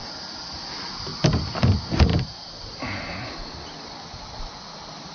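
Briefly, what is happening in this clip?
Insects droning steadily in the background.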